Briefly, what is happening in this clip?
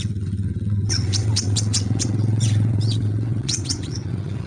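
Caged crimson sunbird singing: quick runs of high, thin chirps and twitters, repeated with short pauses.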